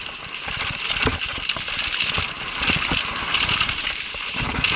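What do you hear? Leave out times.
Mountain bike descending a rocky downhill trail, heard from a camera on the rider: wind rushing over the microphone, tyres on dirt and stone, and the bike rattling and clattering over the bumps.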